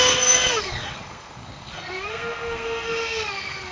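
RC Me 262 model jet's motor, a steady whine that is throttled back about half a second in, its pitch falling away. A fainter whine returns at part throttle a little later and eases lower near the end.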